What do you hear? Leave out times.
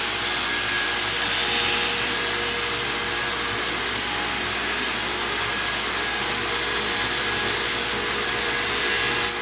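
Propeller-carving lathe running steadily, its spinning cutter head making the final cut along a wooden propeller blade, with the shop's dust collector blowing.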